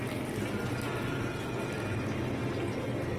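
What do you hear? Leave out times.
Masala-marinated black pomfret pieces frying in hot oil in a steel kadai: a steady sizzle with fine crackles of spitting oil.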